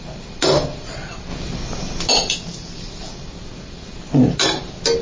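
Cutlery clinking against dishes: about five sharp clinks, the loudest about half a second in and again about two seconds in, with a quicker pair near the end.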